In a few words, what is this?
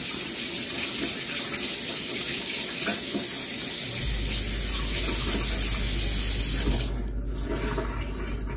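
water tap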